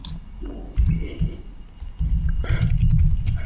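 Computer keyboard keys clicking in scattered keystrokes as a word is typed, over a low rumble.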